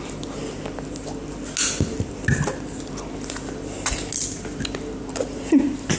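A few scattered sharp clicks and soft handling sounds as a small plastic drink bottle is handled and sipped from close to the microphone; the sharpest click comes about two seconds in.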